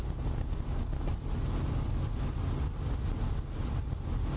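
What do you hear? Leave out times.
Robinson R44 helicopter in flight heard from inside the cockpit: loud, steady engine and rotor noise, mostly a deep rumble with a hiss above it.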